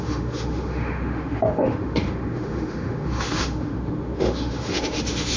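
Handling noise from a clay piece being lifted off a potter's banding wheel and a sheet of cardboard laid on the wheel: two quick light knocks about one and a half seconds in, another about halfway through, and papery scraping and rustling between them.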